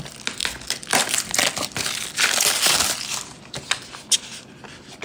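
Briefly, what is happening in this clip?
Clear plastic shrink-wrap on a small product box being slit with a pocket knife and peeled off.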